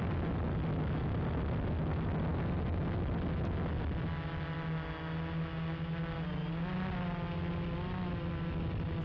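Gaui 330X quadcopter's electric motors and propellers buzzing in flight, the pitch wavering up and down as the throttle changes, over a steady low rumble.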